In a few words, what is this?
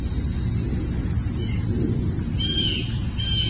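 insects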